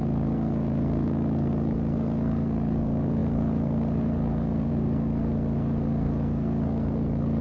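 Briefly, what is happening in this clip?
Triumph Scrambler 1200 XC's 1200 cc parallel-twin engine and exhaust running at a steady speed while cruising, the note holding one pitch throughout.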